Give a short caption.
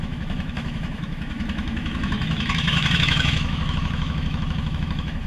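Motorcycle engine running steadily while riding at a moderate speed, a continuous low rumble. About five short swells of rushing noise rise over it and fade.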